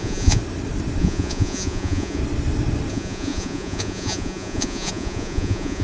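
A steady low rumble, with scattered light metallic clicks as a steel bar and blacksmith's tongs touch the anvil.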